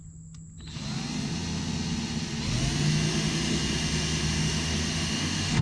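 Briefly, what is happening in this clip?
Power drill spinning a 1/8 inch bit in reverse against the truck's bed wall to cut a starting divot for a pilot hole.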